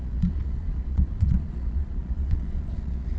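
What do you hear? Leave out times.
Computer keyboard and mouse clicks: a handful of short, irregular taps and clicks over a steady low hum.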